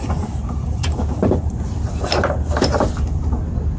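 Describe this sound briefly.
Irregular plastic clicks and knocks as an LED headlight bulb and its wiring are handled and worked into the headlight housing's socket, over a steady low hum.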